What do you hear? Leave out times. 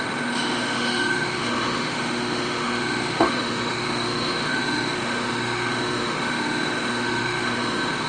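Small electric motor of a jeweler's lathe running steadily with a hum while a carbide drill bit in a drill runner is fed into the stock.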